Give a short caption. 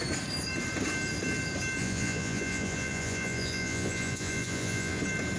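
Freight train cars rolling past, a steady rumble of wheels on rail with thin, steady high-pitched tones held above it.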